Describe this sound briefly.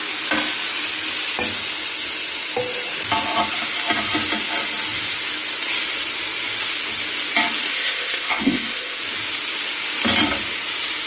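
Marinated chicken skewers with green pepper and onion sizzling in a ridged grill pan: a steady frying hiss. A few sharp knocks are scattered through it.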